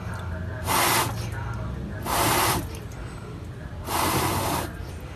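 Three hard puffs of breath blown into the radiator, about a second and a half apart, each a short hiss, to push the old water out through the drain faster.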